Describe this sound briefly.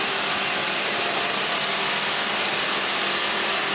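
Garlic colour sorter line running: a steady, loud, even machine noise like rushing air, with a low hum underneath.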